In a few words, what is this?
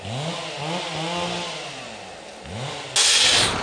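engine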